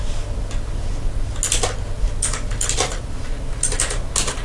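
Computer keyboard keystrokes, a few irregular clusters of key presses while code is being edited, over a faint steady low hum.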